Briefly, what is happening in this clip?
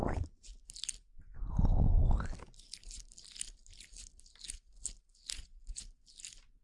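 Oiled hands massaging the ears of a binaural microphone.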